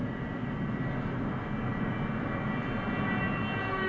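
Car horn sounding steadily, heard from inside another car driving toward it in the opposite direction, over road and engine rumble. The horn grows louder as the cars close and holds its higher approaching pitch; right at the end the pitch starts to fall as the cars pass: the Doppler effect.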